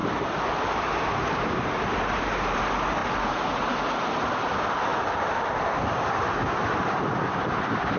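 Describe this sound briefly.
Steady rush of a stream tumbling over rocks, an even hiss of water.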